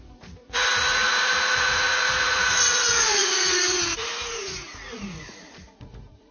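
Dremel rotary tool with a cut-off wheel cutting a screw held in a vise: a high steady whine starts about a second in and gets louder as the wheel bites into the screw, its pitch sagging under the load. Just after four seconds it is switched off and winds down with a falling whine.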